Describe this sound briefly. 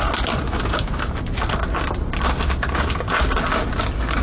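Plastic bacon packet crinkling and rustling as it is cut open with a folding knife and the diced bacon is shaken out onto a wooden cutting board, with scattered sharp clicks and taps.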